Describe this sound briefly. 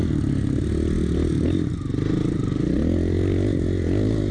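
Kawasaki KLX150 dirt bike's single-cylinder four-stroke engine, bored out to 170cc, heard on board while riding.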